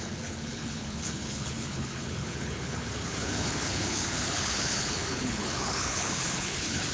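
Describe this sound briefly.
Inside a BKM-62103 tram: a steady rumble and hum.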